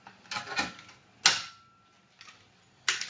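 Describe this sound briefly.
Hand pop-rivet gun squeezed again and again to set a 4 mm pop rivet through steel trunking lid: a string of metallic clicks and clacks.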